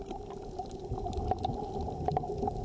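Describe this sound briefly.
Underwater ambience.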